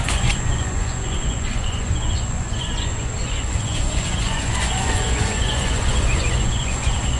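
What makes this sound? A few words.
rooster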